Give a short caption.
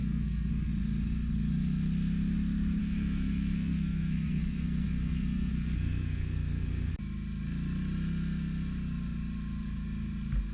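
ATV engine running as the quad is ridden along a rough dirt trail, its pitch rising and falling with the throttle.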